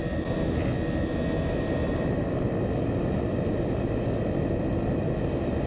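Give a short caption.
Steady wind rush over an RVJET flying wing's onboard camera in flight, with faint steady tones from its DJI E600 electric motor and propeller beneath.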